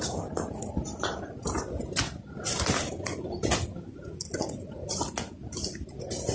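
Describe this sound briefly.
Rustling and irregular crackling snaps of leaves and dry stems brushed and broken by someone pushing on foot through dense scrub, with footsteps.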